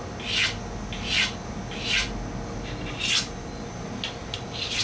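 Steel broadhead edge scraped by hand along a hand-held sharpening hone: four faint strokes about a second apart, then three lighter, quicker ones near the end. This is deburring the edge of the hard A7 tool-steel head.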